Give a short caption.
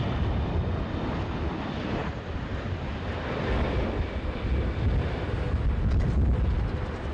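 Jet engines of a Boeing 777-200ER airliner on final approach: a steady rumble with a whine of several high tones drifting slightly in pitch.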